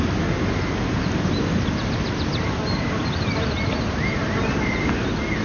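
Outdoor ambience: a steady low rumble, with faint bird calls above it from about a second in, first a quick run of high chirps, then several short slurred whistles.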